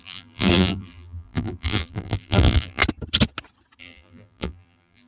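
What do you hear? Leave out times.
Cordless drill-driver working the bolts of a gear-shifter boot surround.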